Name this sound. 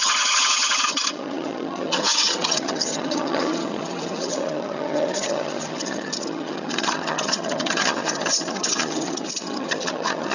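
coins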